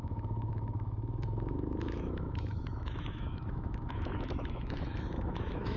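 Royal Enfield Himalayan motorcycle's single-cylinder engine running as the bike is ridden up the road, its note rising about one and a half seconds in. Wind noise on the microphone grows near the end.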